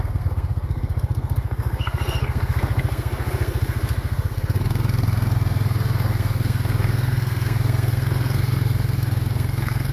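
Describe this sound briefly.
ATV engine running steadily under way, a low, even drone with a fast regular pulse, while the quad is ridden over a rough dirt track.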